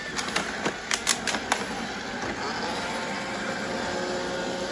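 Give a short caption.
Roomba robot vacuum running, its motor and brushes making a steady whirring noise on carpet.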